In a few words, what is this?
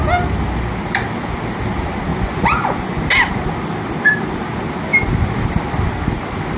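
parakeet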